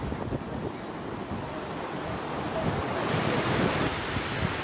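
Mountain stream rushing over boulders, a steady white-water roar, with wind buffeting the microphone in the first few seconds. About three seconds in the rush gets fuller and brighter.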